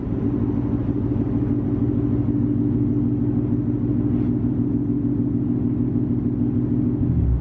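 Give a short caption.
2018 Ford Mustang GT's 5.0-litre V8 running at idle, a loud steady engine drone.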